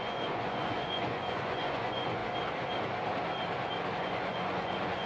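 Bombardier T1 subway car running at speed through a tunnel, heard from inside the car: a steady, loud rumble of wheels on rail with a steady whine over it.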